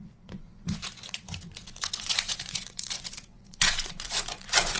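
Foil wrapper of a Prizm Hobby trading card pack crinkling and tearing as it is opened by hand. The rustle comes in two spells, the second starting sharply near the four-second mark and loudest.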